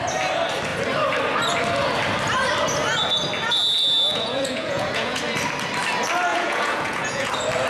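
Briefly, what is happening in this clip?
Indistinct voices of spectators and players echoing through a gym, with a basketball bouncing on the hardwood court during play.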